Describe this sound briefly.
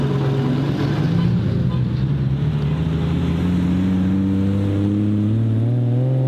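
Koenigsegg Regera's twin-turbo V8 running steadily at low speed.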